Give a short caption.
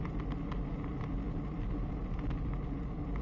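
Steady loud wind rush and road rumble on a moving action camera's microphone, with scattered rattles and knocks from the road.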